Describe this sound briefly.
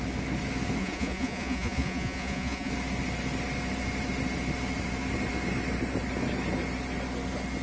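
A boat's engine running steadily, heard from on board: a constant hum with a thin, steady whine over it.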